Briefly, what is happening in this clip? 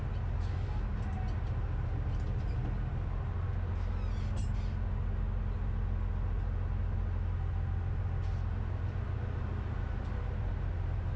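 Bizon Rekord combine harvester's diesel engine running steadily, heard from inside the cab, with light rattles and clicks from the machine.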